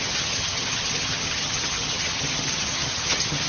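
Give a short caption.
Steady, even hiss throughout.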